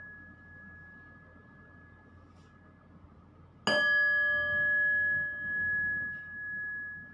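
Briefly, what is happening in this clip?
A small metal bell rings out, high and clear, with a pulsing decay.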